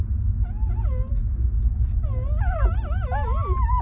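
Newborn puppies crying with high, wavering squeals and whines as they crowd in to suckle. Several cries overlap from about halfway through, and a new one starts near the end, all over a steady low rumble.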